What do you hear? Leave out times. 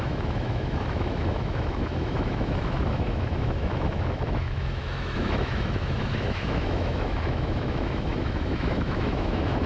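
Motorcycle riding at a steady road speed: the engine runs steadily under a constant rush of wind and road noise on the bike-mounted microphone.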